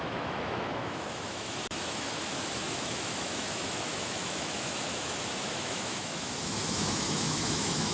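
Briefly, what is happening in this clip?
Steady rush of a fast mountain stream's water.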